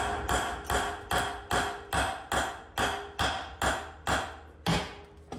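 A hammer striking the flywheel nut threaded onto the crankshaft of a Tillotson 212 engine, about a dozen sharp metallic blows at two to three a second, each ringing briefly. The blows are struck while the flywheel is pried, to shock it free of the crankshaft, and a few lighter taps follow after the last blow.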